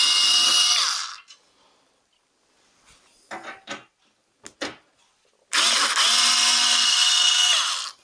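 Cordless electric screwdriver with a T20 Torx bit running twice, about two seconds each, to back out the two Torx screws on the top edge of an oven door. The first run ends about one and a half seconds in and the second starts about five and a half seconds in, with a few small handling clicks between them.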